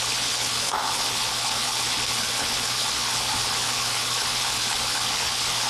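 Chef's knife chopping carrots on a wooden cutting board: one sharp knock about a second in, then lighter chops two or three a second. Under it runs the steady sizzle of diced onion sautéing in olive oil.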